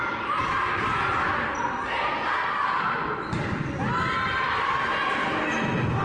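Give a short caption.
Indoor volleyball rally: the ball is struck several times in sharp hits, over players calling out and spectators' voices and cheering in the gym.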